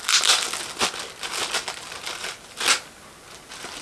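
Packaging crinkling and rustling as it is handled, in a series of short crackles, the sharpest about three seconds in.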